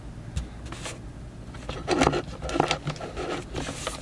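Trading cards being handled off-camera: irregular rustling, small clicks and scrapes, with louder bursts of rustling from about halfway through.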